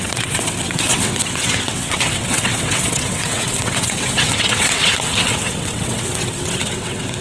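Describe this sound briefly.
Small fire of dry grass and sticks crackling, with many short sharp clicks and pops.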